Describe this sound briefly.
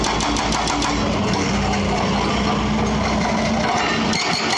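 Hitachi Zaxis 210F excavator's hydraulic breaker hammering a concrete road slab in rapid, even blows over the excavator's running diesel engine.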